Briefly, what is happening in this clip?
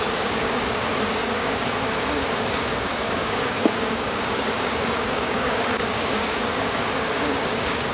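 A swarm of honeybees buzzing steadily around an opened wooden hive box as a low, even hum.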